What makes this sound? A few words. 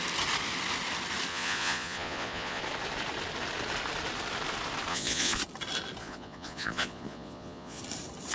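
rain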